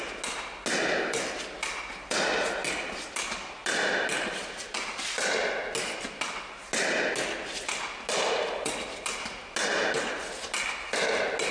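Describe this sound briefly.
Six Zero pickleball paddle hitting a plastic pickleball in a steady wall-drill rally.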